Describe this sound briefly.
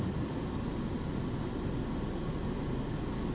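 Steady cabin running noise of a Nissan Diesel KC-UA460HSN city bus with a Fuji Heavy Industries 7E body: its diesel engine and drivetrain hum low and even.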